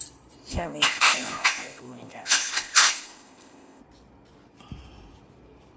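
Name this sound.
dishes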